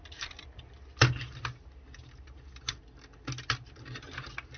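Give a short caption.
Plastic parts of a Tobot transforming car-robot toy clicking and rattling as it is folded by hand from car into robot: irregular small clicks throughout, with a few sharper snaps.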